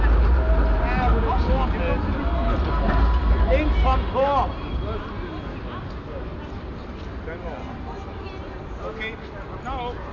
Altstadt, Bremen, Deutschland - bremen, domsheide, tram station
At the tram and busstation Domsheide. The sound of a tram passing by and the conversation of local street people that gather at the street corner.
soundmap d - social ambiences and topographic field recordings